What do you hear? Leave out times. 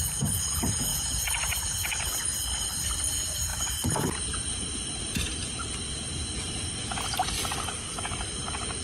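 Water splashing and trickling, with scattered sharp knocks, over a steady high-pitched chorus of night insects. The knocks and splashes are from working by hand in shallow water from a wooden boat.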